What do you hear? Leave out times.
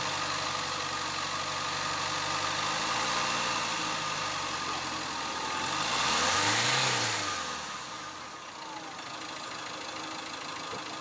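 Chevrolet Spin 1.3-litre turbo-diesel engine running, revved up and back down in several short blips.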